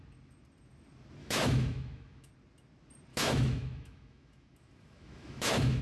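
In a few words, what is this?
gunshot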